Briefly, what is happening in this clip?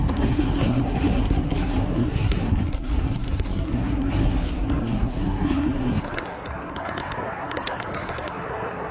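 Steady low road rumble from inside a vehicle driving a snow-covered highway.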